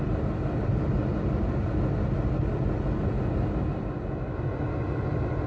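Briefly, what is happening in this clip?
Diesel train running: a steady rumble with a constant engine drone.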